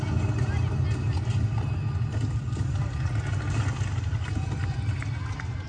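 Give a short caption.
Loud, distorted arena concert sound recorded from the crowd: a heavy, steady low rumble with crowd voices over it.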